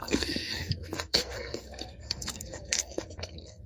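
Close-miked chewing and crunching of pani puri, crisp puffed shells filled with spiced water, eaten with raw green chillies: a run of short sharp crunches mixed with wet chewing.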